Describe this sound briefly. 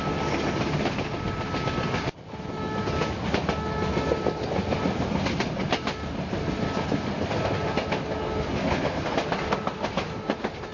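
Metre-gauge train running at speed, heard from an open coach door: a steady rumble and clattering of wheels over the rail joints.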